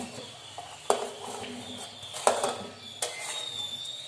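Handfuls of sliced bitter gourd and green chillies being scooped up off a steel plate, with a handful of sharp clinks and taps of metal spaced about a second apart.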